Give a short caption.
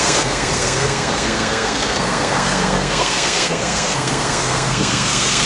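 Red London double-decker buses passing close by in street traffic: a steady, loud mix of engine hum and road noise.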